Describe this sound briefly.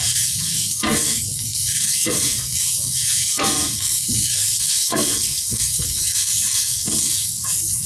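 Diced vegetables (onion, celery, peas and carrots) sizzling in a nonstick frying pan while a silicone spatula stirs them.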